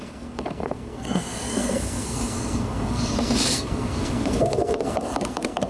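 Hands stretching and pressing clear tint film over a plastic headlight lens: a rubbing, rustling hiss from about a second in to about three and a half seconds in, with small clicks.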